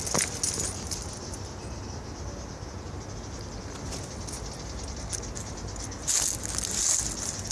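Steady high-pitched drone of insects, with a few short rustles; the two loudest rustles come near the end, about a second apart.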